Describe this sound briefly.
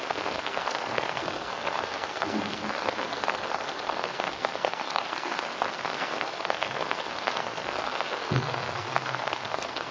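Heavy rain pouring down steadily, an even hiss of drops on hard surfaces.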